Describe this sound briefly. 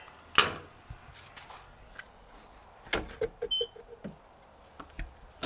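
A pickup truck being refuelled at a fuel pump.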